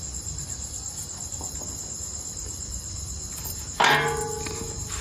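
Crickets chirping steadily in a high, continuous trill. About four seconds in there is a single loud, sharp sound that rings on briefly.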